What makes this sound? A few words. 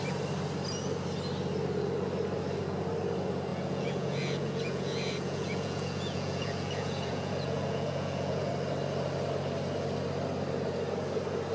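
boat engine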